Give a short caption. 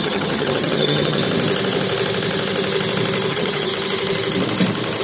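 Computerized 12-needle embroidery machine (HSW Kartoos) running and stitching, a fast, even mechanical clatter of the needle bar going up and down, over a steady hum.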